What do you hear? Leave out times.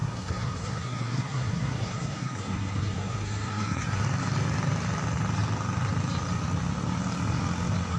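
Outdoor traffic noise.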